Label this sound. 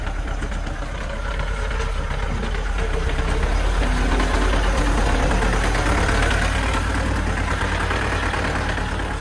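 dump truck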